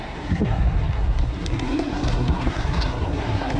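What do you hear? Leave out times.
Kaabo Mantis 10 Pro electric scooter's dual hub motors whining steadily under load while the tyres rumble and the scooter rattles over a rough, sandy trail.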